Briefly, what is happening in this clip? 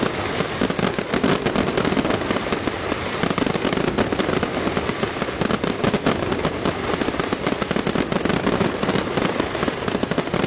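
Aerial fireworks display.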